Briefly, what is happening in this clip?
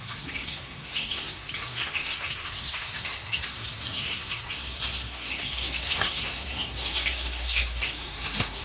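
Broth dripping and splashing as pieces of flatbread are dipped in a pot and spooned over the bread, with a few light spoon clicks against the bowl.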